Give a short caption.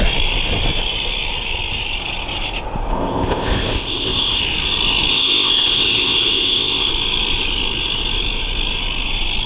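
A live steam garden-railway train running on the track, heard close up: a steady hiss with rumbling and rattling from the wheels and rails.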